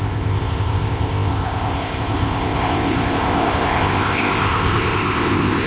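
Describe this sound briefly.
Diesel multiple unit trains: first a unit running along the line and growing louder.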